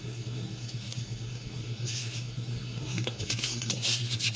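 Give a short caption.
A small roll of paper sticker tape being turned and unrolled in the fingers, with scattered light rustling and crackling over a steady low hum.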